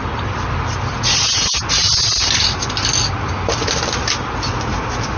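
Aerosol spray paint can spraying in two short hissing bursts about a second in, followed by a few light clicks.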